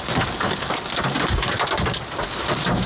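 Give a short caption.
Large hailstones with rain pounding on a Subaru Crosstrek's roof and windshield, heard from inside the cabin: a dense, irregular clatter of hits with dull low thuds among them.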